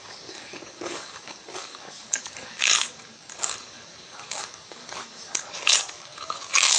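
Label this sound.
chewing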